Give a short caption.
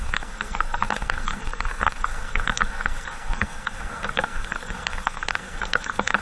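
Rain pattering: a dense, irregular stream of close raindrop hits, over a steady low rumble.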